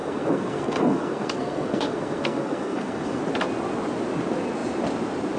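Footsteps on a concrete walkway, a short tap about every half second to a second, over a steady low city rumble.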